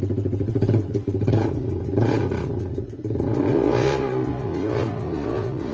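Yamaha MT-15's 155 cc single-cylinder engine running through an aftermarket slip-on silencer: a steady idle, then several throttle blips near the end, the revs rising and falling.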